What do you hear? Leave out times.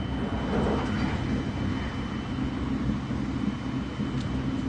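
Cabin noise of a limited express train running at speed: a steady low rumble from wheels on rails and the running gear.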